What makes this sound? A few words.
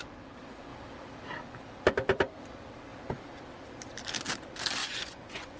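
scroll saw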